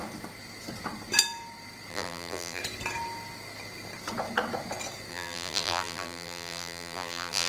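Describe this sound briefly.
Chunks of cow's trotters being set one by one into a metal pressure-cooker pot over chickpeas, knocking and clinking against the pot in irregular strokes, some with a short ring.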